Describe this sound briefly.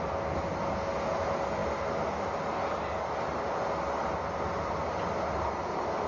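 Interior running noise of a Calgary C-Train Siemens-Duewag U2 light rail car under way.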